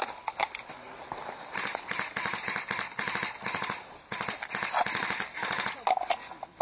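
Airsoft electric guns firing full-auto bursts: several trains of rapid clicking shots, each about a second long, then a few louder single cracks near the end.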